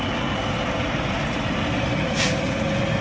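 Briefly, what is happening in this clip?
Diesel engine of a log-laden logging truck running under load as it climbs a dirt track, a steady drone throughout. A few short sharp clicks stand out over it.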